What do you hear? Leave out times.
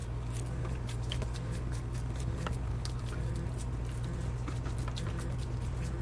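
Hands patting and pressing raw ground-beef meatloaf mixture into shape in a glass baking dish: faint, scattered soft pats and squishes over a steady low hum.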